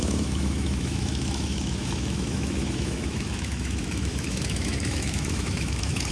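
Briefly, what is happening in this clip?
Motorcycle engines running steadily, a continuous low engine drone.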